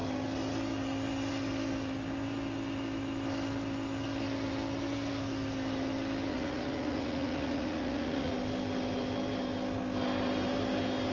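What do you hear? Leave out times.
John Deere X570 lawn tractor engine running steadily at working speed, driving its front-mounted snowblower through wet snow.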